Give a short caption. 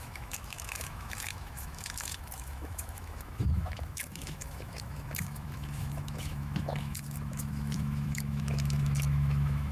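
Close-up mouth sounds of a person eating sausage and fresh lettuce: wet chewing with many sharp crisp crunches and clicks.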